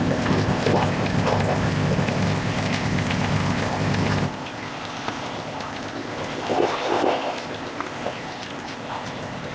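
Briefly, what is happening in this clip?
Steady low motor hum over water lapping.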